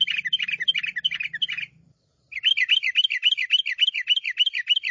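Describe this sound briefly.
Yellow-vented bulbul (trucukan) singing.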